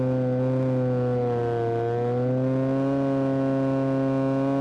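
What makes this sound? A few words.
drone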